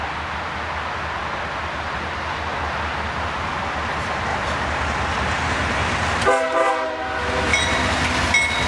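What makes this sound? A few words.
freight train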